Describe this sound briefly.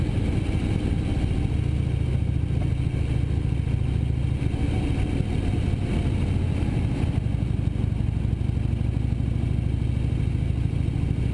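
Harley-Davidson motorcycle's V-twin engine running as the bike rides in traffic, its steady note shifting a few times with road speed.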